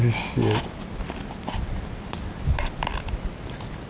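A man's voice briefly at the start, then quiet with a few faint, scattered clicks and crackles.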